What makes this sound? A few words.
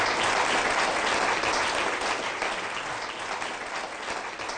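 applause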